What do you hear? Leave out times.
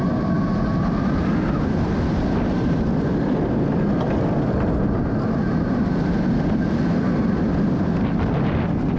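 Bolliger & Mabillard inverted roller coaster train running the course at speed: a steady, loud roar of the wheels on the steel track.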